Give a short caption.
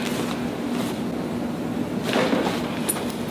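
Joint pops during chiropractic leg traction as the legs are pulled at the ankles.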